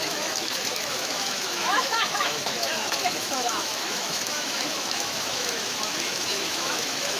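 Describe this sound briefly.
Heavy rain falling steadily in a downpour, an even hiss throughout.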